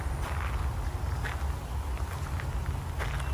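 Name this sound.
footsteps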